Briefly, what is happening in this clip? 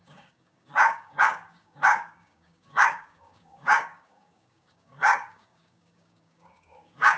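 A dog barking repeatedly: about sixteen short, sharp barks in ones, twos and threes.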